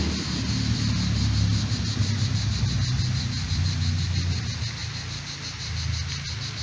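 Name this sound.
cicada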